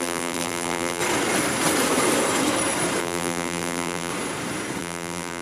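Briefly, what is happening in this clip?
Passenger train coaches rolling past close by: steady wheel-on-rail rumble with clicking and clatter over the rail joints.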